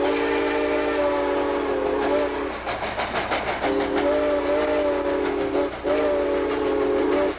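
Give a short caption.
Southern Pacific 786, a 2-8-2 Mikado steam locomotive, approaching with its exhaust chuffing, growing steadily louder.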